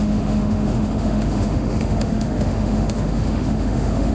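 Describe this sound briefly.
Hotchkiss M201 jeep's four-cylinder flathead engine running steadily under way, heard from the open cab over constant road and wind noise, with light rattles from the jeep's body and fittings.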